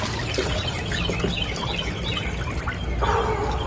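Icy water splashing and streaming off a man's head and face as he comes up out of a head-dunk in a plastic tub ice bath. Birds chirp in the background.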